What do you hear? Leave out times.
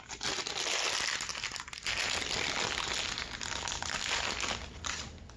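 Small clear plastic hardware bag crinkling as it is handled and opened.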